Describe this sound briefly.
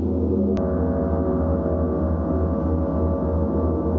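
Large suspended gongs played with a mallet give a dense, steady wash of overlapping ringing tones over a low, pulsing hum.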